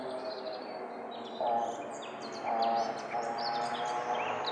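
Birds chirping and singing in quick short notes. A low steady hum with overtones comes in twice, about one and a half seconds in and again near three seconds, and is the loudest thing heard.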